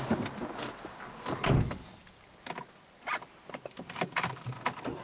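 A single loud thump about one and a half seconds in, followed by scattered faint clicks and knocks.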